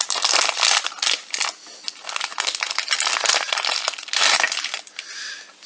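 Plastic blind-box pouch crinkling and crackling as hands tear it open, in quick irregular rustles with a brief lull about one and a half seconds in.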